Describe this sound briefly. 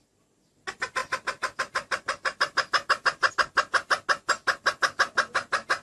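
Red junglefowl hen calling.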